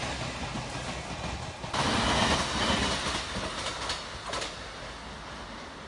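Electric passenger trains running on the rails: a commuter electric multiple unit rumbling past, then a louder Taroko Express tilting train passing at speed. The Taroko train gives a couple of sharp wheel clacks around three and a half seconds in, then fades as it pulls away.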